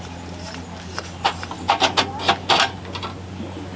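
A few light clicks and knocks in quick succession, about eight over two seconds in the middle, over a faint low steady hum: something being handled.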